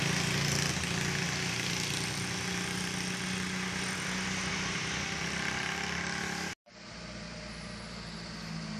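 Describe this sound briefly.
Road traffic passing close by. Diesel trucks' engines swell and fade as they go past, with motorcycles among them.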